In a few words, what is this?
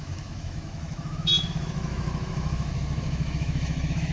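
vehicle engine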